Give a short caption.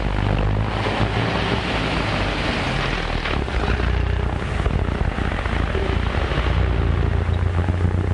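Car engines running in street traffic.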